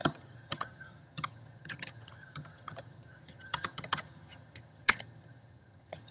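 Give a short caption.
Typing on a computer keyboard: irregular keystrokes in short quick runs, with brief pauses between them, over a faint steady low hum.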